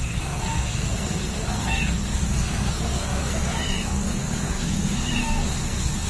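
A domestic cat meowing several times, short and faint, over a steady low rumble.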